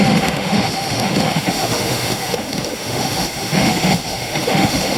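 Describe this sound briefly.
Road racing bicycles ridden in a pack: wind rushing over the microphone and tyre noise, with the rapid mechanical ticking of bicycle drivetrains and freewheels.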